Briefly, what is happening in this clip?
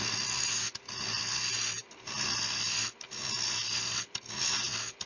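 A wood lathe hums steadily while a hollowing tool cuts inside a soft, loose wood blank, rough-turning it for drying.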